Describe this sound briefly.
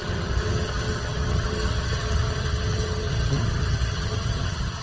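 Small quadcopter drone (DJI Mini 3 Pro) hovering and flying, its propellers giving a steady buzzing whine that drifts slightly in pitch, over heavy wind rumble on the microphone.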